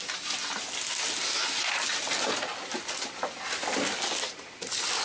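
Thin plastic window-insulation film crinkling and rustling as hands press it onto double-sided tape along a window frame, with scattered sharper crackles, the loudest about one and a half seconds in.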